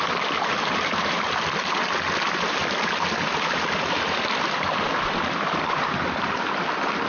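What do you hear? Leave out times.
Creek water running, a steady rushing and gurgling flow with no break.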